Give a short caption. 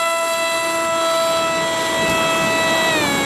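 FPV racing quadcopter's brushless motors and propellers whining in flight, heard from the quad's own camera.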